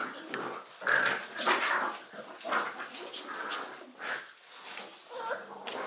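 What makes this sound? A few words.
puppy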